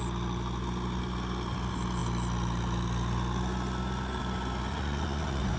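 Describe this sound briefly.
Kubota tractor's diesel engine running steadily as it drives and tills through a flooded, muddy rice paddy.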